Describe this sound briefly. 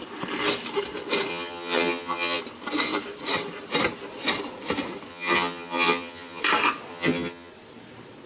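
A screwdriver working slotted screws out of the metal body and chassis of a vintage toy car.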